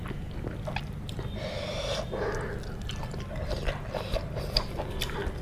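Close-miked mouth sounds of eating by hand: chewing with wet smacks and small clicks, with fingers picking through curry and rice on a plate. A brief rustling patch comes about a second in, over a low steady hum.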